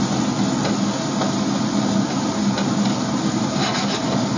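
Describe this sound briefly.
Chopped onion, curry leaves and whole spices sizzling steadily in hot oil in a stainless steel frying pan as a tempering, stirred with a wooden spatula that scrapes the pan now and then.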